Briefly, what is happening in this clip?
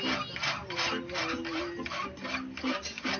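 A long hand file draw-filing the edge of a steel bolo blade clamped in a vise.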